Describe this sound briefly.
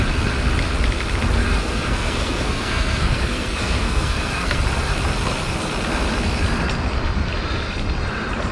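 Wind buffeting the microphone of a helmet-mounted action camera on a moving bicycle, with the hiss of the Diamondback Haanjo gravel bike's tyres rolling on asphalt; steady throughout.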